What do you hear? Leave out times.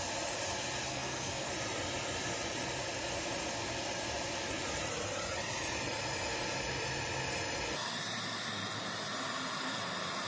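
Brazing torch flame hissing steadily as a copper refrigerant line joint is brazed under a nitrogen purge.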